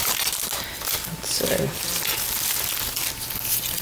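Crinkling and rustling, with scattered light clicks and knocks, as items are picked through and handled on the floor.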